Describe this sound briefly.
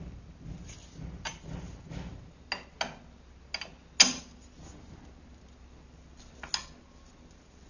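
Scattered small metal clicks and clinks from an 8 mm socket wrench and the bolts of a motorcycle's oil filter cover as they are undone by hand.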